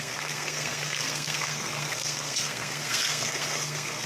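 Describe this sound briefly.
Spiced water boiling in a cooking pot, a steady bubbling hiss with scattered pops and small splashes as handfuls of soaked rice are dropped in.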